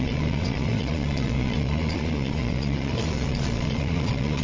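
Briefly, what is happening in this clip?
Vehicle engine idling, a steady low hum.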